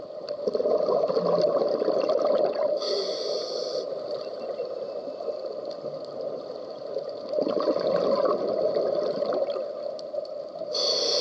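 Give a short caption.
Scuba diver breathing through a regulator underwater in a slow cycle: short hissing inhales through the demand valve alternate with longer rushes of exhaled bubbles. Five inhales and four bubble bursts.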